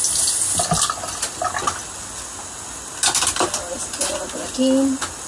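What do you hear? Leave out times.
Kitchen handling noises.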